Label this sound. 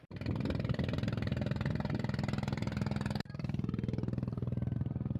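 engine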